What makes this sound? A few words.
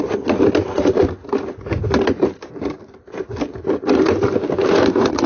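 plastic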